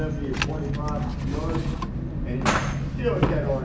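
Pistol magazines and a handgun being handled on a wooden shooting bench: a sharp knock right at the start and a louder, short clatter about two-thirds of the way in, with people talking.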